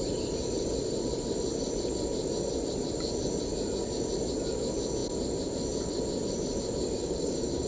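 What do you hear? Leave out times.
Steady chorus of forest insects: several high, even, pulsing trills, with a steady low hiss beneath.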